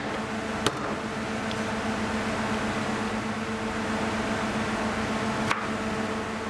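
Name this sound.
machine hum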